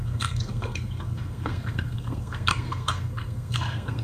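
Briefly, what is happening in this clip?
A person chewing a mouthful of chitterlings (pork intestines): faint, soft wet mouth clicks and smacks at irregular intervals, over a steady low hum.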